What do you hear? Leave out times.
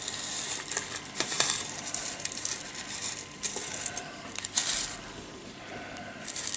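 Granular bonsai substrate scratching and clicking as a chopstick is poked into it again and again around a repotted tree's roots, settling the soil and filling air pockets. The strokes are irregular.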